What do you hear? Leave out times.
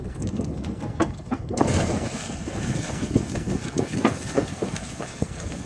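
Bare feet thudding in quick footfalls on wooden dock planks.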